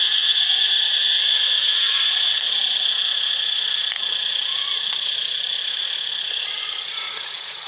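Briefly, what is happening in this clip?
Insect chorus.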